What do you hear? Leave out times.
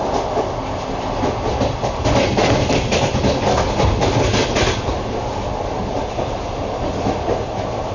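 Passenger train running along the track.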